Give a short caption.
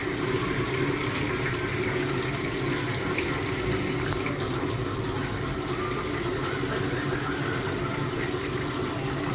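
Beko front-loading washing machine filling: a steady rush of water running into the machine over a low steady hum.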